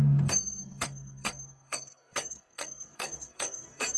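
Hammer tapping a seating tool to drive a new injector sleeve (cup) into the cylinder head of a Caterpillar 3126 diesel: a quick series of about a dozen sharp metal-on-metal strikes, about two a second, each with a high ringing ting. The hammer bouncing back with a ting is the sign that the sleeve is seated.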